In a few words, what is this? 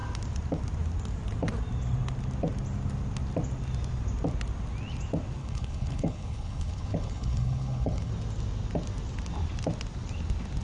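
knocking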